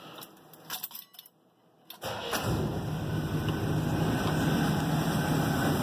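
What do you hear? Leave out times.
A few clicks and knocks of a truck door and keys.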